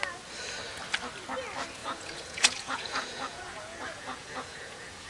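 Ducks quacking in a rapid series of short calls, with one sharp click about two and a half seconds in.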